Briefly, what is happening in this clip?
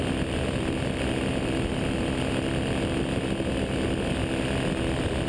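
Paramotor engine and propeller running steadily in flight, a continuous drone.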